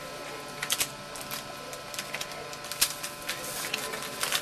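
Baseball cards and foil pack wrappers being handled: quiet, scattered crinkles and clicks, the loudest about one second and three seconds in.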